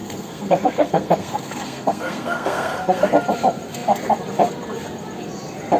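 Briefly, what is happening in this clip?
Aseel chicken clucking in several short runs of quick, sharp clucks.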